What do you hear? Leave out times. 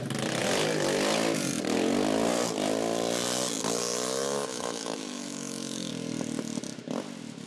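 Straight-piped single-cylinder four-stroke engine of a Yamaha Raptor 700R SE quad starting up and idling.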